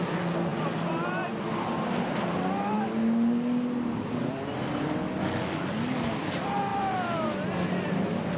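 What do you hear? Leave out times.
A pack of 3-litre banger racing cars running hard round the oval, several engine notes rising and falling as the drivers rev and lift, with occasional bangs from car-to-car contact.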